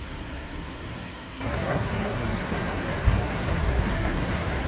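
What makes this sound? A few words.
wind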